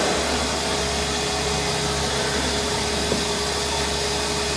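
Steady rushing hum of a fan-driven machine running in the workshop, with one constant tone held through it.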